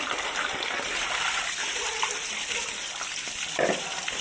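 Tap water pouring from a pipe and splashing into a plastic bowl and over hands as a fish is rinsed, with a sharp splash or knock about four seconds in.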